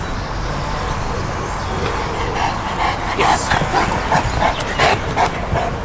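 St Bernard on a lead, with sounds of a dog moving about and breathing. About halfway through a quick run of short scuffing strokes begins, about three a second, as the dog lunges and swings about on the sand.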